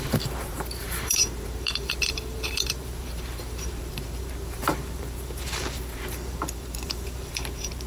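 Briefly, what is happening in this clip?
Small steel parts of a Kimber Ultra Plus CDP, a compact 1911-pattern pistol, clicking and tapping as they are handled and fitted during reassembly.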